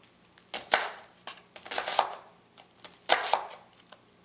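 Chef's knife chopping a red onion on a wooden cutting board: three pairs of crisp knife strikes, each pair about a second apart, the blade cutting through the onion layers and knocking on the board, stopping about a second before the end.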